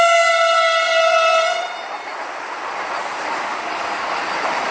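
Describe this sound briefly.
Vande Bharat Express electric trainset going past at speed.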